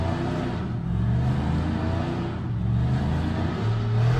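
Pickup truck engine held at high revs through a smoky burnout, the pitch shifting up and down with the throttle. It is a "one tire fire": only one rear tyre is spinning.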